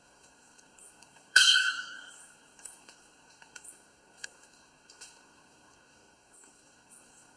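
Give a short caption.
Young male bare-throated bellbird calling.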